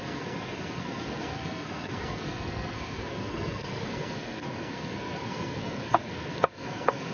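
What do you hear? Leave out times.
Steady rushing of a river.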